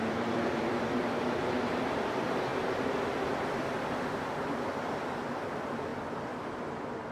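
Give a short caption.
Montréal Métro Azur (MPM-10) rubber-tyred train pulling out of the station.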